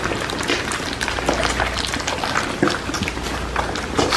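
Three-week-old American bully puppies sucking and chewing on raw chicken: many small, irregular wet smacks and clicks.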